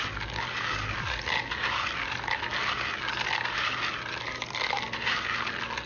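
Aquarium filter bio balls being rinsed by hand in water in a plastic measuring jug, rattling and clicking against each other and the jug as they are stirred and rubbed. The rattle keeps up unbroken and stops at the end.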